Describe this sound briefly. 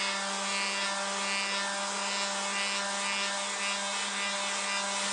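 TOTAL TF1301826 320 W electric orbital finishing sander running steadily under load, a steady buzzing hum as its pad sands old paint off a wooden board.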